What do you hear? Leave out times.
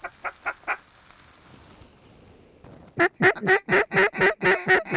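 Hunters blowing mallard duck calls: long runs of loud, rapid quacks.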